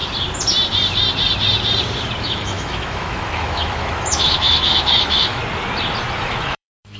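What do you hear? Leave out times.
Black-capped chickadees calling: several quick runs of repeated high notes, with single short chips between them, over a low steady hum.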